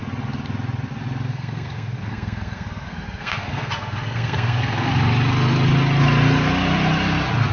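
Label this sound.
vehicle engine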